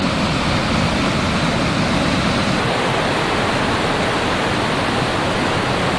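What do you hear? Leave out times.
Mountain stream rushing over rocks, a steady roar of water.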